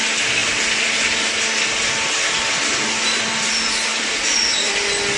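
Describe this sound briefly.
Steady whirring machinery noise from waste paper baling equipment running, an even rushing whir with a faint hum beneath it.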